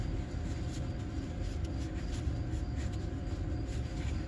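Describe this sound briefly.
Steady low background rumble with a faint steady hum, and faint scattered clicks and rustles as small hose fittings, washers and a rag are handled.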